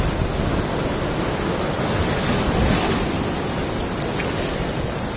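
Sea surf washing against a rocky shore, a steady rushing, with wind buffeting the microphone.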